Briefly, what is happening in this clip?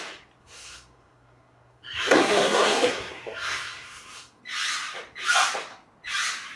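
Toy-grade RC rock crawler's electric motor and gearbox whirring in about a dozen short bursts of throttle.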